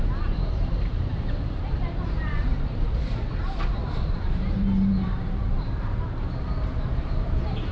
In the square of the temple, Market, traffic sound
12 August, 16:47